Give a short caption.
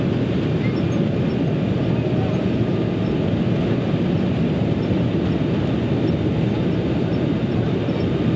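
Boeing 777-300's twin jet engines, heard from inside the cabin over the wing, spooling up to takeoff thrust.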